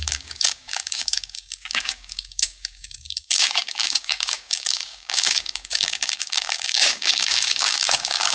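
Foil hockey card pack being torn open and its wrapper crumpled in the hands: irregular crinkling and crackling, loudest about three and a half seconds in and again over the last two seconds.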